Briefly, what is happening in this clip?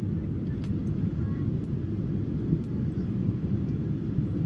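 Steady low roar inside the passenger cabin of a jet airliner on final approach: engine and airflow noise, with a few faint clicks.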